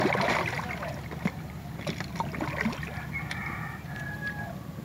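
A hooked giant snakehead thrashing at the surface beside a small boat, with a loud burst of splashing in the first second and smaller splashes and knocks after it. A steady low hum runs underneath.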